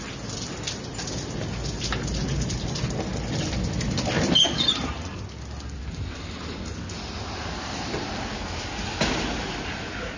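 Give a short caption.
Steady rain falling, a dense hiss with many fine drop ticks.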